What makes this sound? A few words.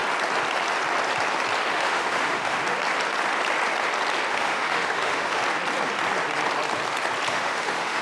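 applause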